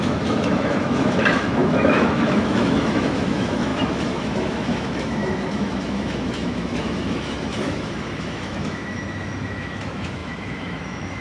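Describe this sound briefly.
PCC streetcar rolling over the rails.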